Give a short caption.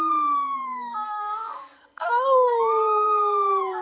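A puppy howling.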